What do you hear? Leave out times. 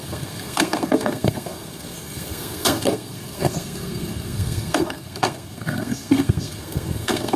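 Hard plastic toy vehicles clacking against each other and the plastic tray as they are picked up and set down.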